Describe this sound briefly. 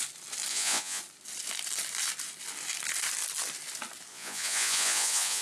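Plastic bubble wrap crinkling and crackling as gloved hands handle it and peel it off a small package.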